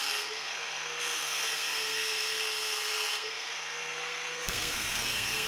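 Angle grinder running against the steel shell of a water-heater tank, grinding off the paint down to bare metal so the welder's earth clamp makes good contact. Its steady whine shifts slightly in pitch as the disc is pressed to the metal, with a click about four and a half seconds in.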